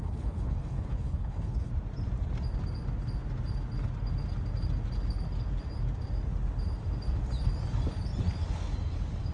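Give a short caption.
Steady low rumble of a car's engine and tyres on the road, heard from inside the cabin while driving in traffic.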